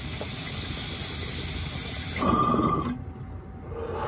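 A long inhale through a glass water bong fitted with a disposable vape pen: a steady airy hiss for about two and a half seconds, then a brief louder rush that stops about three seconds in.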